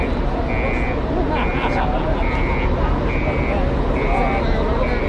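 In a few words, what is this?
reversing alarm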